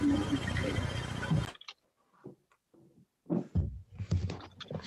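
Steady hiss and room noise on a video-call microphone with a faint high whine, cut off abruptly under two seconds in, followed by a few scattered sharp clicks and knocks.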